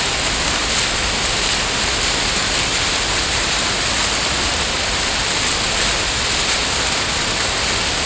Parque de la Ciudadela, Passeig de Picasso, Barcelona, Barcelona, España - Parc de la Ciutadella Fountain Cascade
Water recording made during World Listening Day.
Barcelona, Barcelona, Spain, 18 July 2015